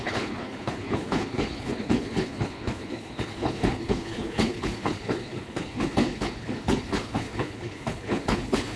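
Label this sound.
train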